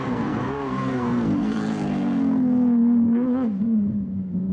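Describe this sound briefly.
Porsche 997 GT3 rally car's flat-six engine at racing speed, loud and close.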